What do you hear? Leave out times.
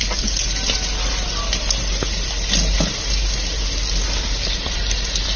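Batter-coated cauliflower florets sizzling as they deep-fry in hot oil.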